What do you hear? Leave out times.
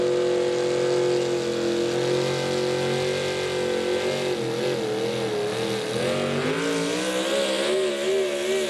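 Four-wheel-drive pulling truck's engine running at high revs under full load while it drags the weight sled.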